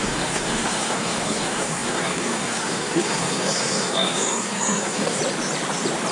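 Shallow, rocky river running over riffles: a steady rushing of water.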